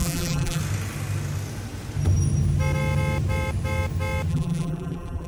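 Steady low engine and road rumble of a car being driven, heard from inside the cabin. About two and a half seconds in, a car horn toots in four or five quick short blasts.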